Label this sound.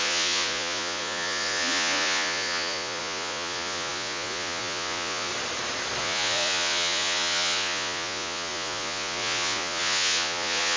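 milling machine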